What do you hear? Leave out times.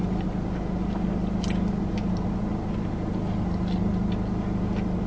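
A steady low hum inside a car, the loudest sound throughout, with faint chewing and a few soft clicks of someone biting into and eating a hot dog in a bun.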